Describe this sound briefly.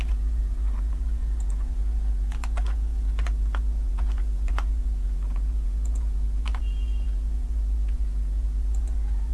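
Computer keyboard keys tapped in short scattered bursts, with a few clicks, over a steady low hum.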